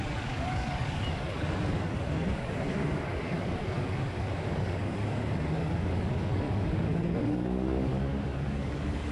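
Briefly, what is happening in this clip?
Street traffic heard from a moving bicycle: small motorcycle and tricycle engines running and passing, with road noise.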